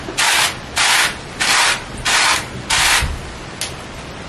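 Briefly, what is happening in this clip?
Wave brush bristles stroking through short, shampoo-lathered hair.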